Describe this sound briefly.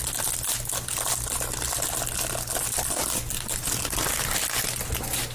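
Plastic sleeves and wrapping crinkling and rustling in irregular spurts as trading cards are handled and sorted.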